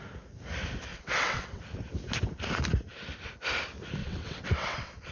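A man breathing hard in short, strained bursts as he wrenches at a splintered tree stump, with two sharp cracks of the wood a little before the middle.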